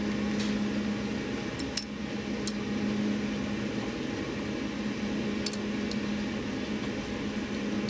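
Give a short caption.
Ratcheting hand cutter working through a coaxial feeder cable, giving scattered sharp metallic clicks as its handles are pumped, over a steady low hum.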